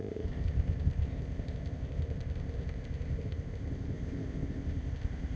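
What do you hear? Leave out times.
Suzuki GS500's parallel-twin engine through a Dominator GP I aftermarket exhaust.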